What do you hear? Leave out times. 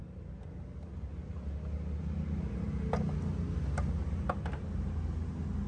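A steady low mechanical hum runs throughout.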